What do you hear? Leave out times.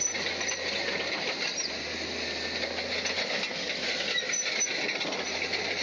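Heavy earthmoving machine's diesel engine running steadily, with scattered metallic clatter.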